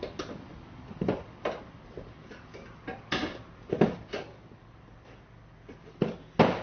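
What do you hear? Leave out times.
Screwdriver, screws and metal parts clicking and clinking against a black sheet-metal enclosure as components are screwed in. Irregular light taps and knocks.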